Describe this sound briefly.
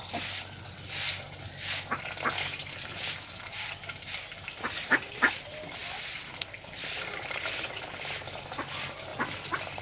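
A flock of domestic ducks milling about and preening, with scattered short clicks and soft calls.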